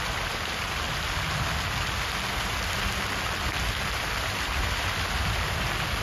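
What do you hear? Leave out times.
Floating pond fountain spraying, its water falling back onto the pond surface in a steady hiss of splashing droplets, with a low, unsteady rumble underneath.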